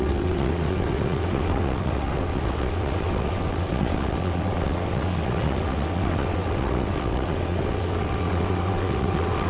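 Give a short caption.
Motorboat engine running steadily at cruising speed, a constant low hum, with wind and water rushing past the hull.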